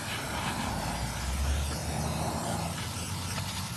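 Aerosol can of silicone spray hissing steadily as it is sprayed over a gate opener's control board.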